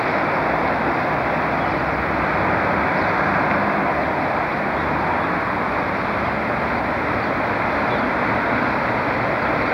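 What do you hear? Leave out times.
Diesel locomotive hauling a loaded freight train, a loud, steady drone without a clear rhythm.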